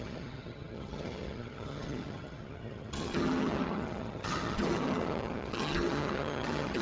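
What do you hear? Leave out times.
Squash rally: a hard rubber ball smacks against the racket strings and the court walls over and over, echoing in the enclosed court, with the players' shoes squeaking on the hardwood floor.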